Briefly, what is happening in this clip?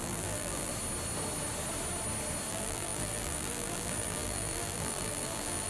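Helicopter turbine engine and rotor running: a steady, dense rushing noise with a thin high-pitched whine held throughout.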